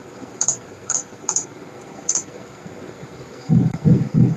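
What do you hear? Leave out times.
Computer mouse clicking: about fifteen sharp single clicks at irregular intervals.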